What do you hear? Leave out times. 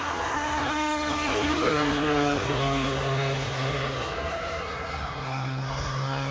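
Engines of two radio-controlled propeller model airplanes in flight, their pitch wavering as they manoeuvre.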